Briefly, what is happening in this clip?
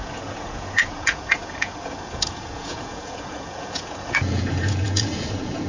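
Scattered small sharp clicks and taps, about nine in all, from small glass paint jars and hobby tools being handled on a workbench.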